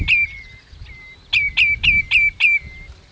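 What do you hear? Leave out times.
Common redshank calling.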